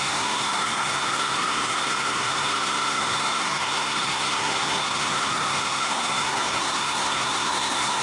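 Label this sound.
hair dryer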